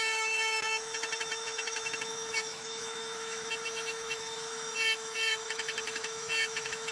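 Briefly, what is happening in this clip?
Handheld power engraving tool running with a steady high whine as it cuts a design into polished granite, with repeated bursts of rapid clicking as the bit works the stone.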